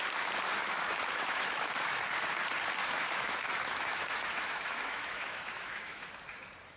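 A crowd applauding with steady clapping that dies away over the last three seconds.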